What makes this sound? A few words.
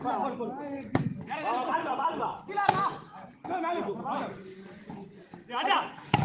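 volleyball hits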